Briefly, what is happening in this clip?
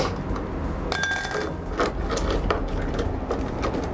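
Glass marbles clinking and knocking in a clear glass tumbler.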